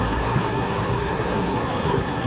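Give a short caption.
Fire engine's diesel engine running steadily.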